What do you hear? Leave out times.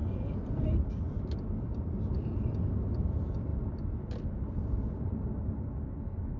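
Steady low road and engine rumble heard from inside a moving car's cabin.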